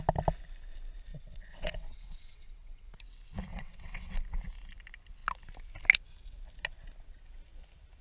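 Water sloshing and knocking against an action camera's waterproof housing as it moves below and at the surface of the water. A rapid run of taps opens the sound, and sharp clicks follow here and there, the loudest about five and a half seconds in.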